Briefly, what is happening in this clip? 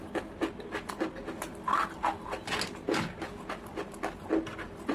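Close-miked chewing of chalk lumps.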